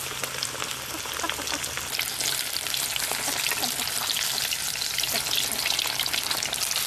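Breaded chicken pieces deep-frying in refined oil in a steel kadai: a steady, dense sizzle and crackle of bubbling oil, with a steel spatula moving the pieces.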